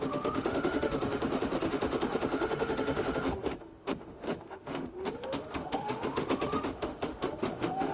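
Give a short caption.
Brother PE800 embroidery machine stitching out a design, a fast steady patter of stitches under a motor whine that rises and falls as the stitching speed changes.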